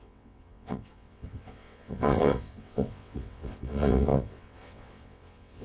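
Copper pipe knocking and clinking against a wooden workbench as a soldered pipe frame is handled: a click about a second in, then two louder bouts of knocks at about two and a quarter and four seconds in.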